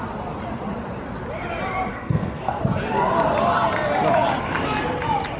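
Two thuds of a football being kicked, about half a second apart midway through, followed by players shouting across the pitch.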